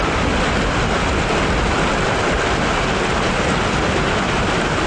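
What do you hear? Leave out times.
Steady rush of a flowing creek, an even, unbroken noise with no distinct events.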